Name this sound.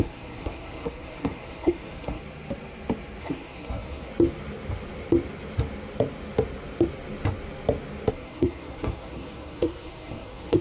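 saxophone keys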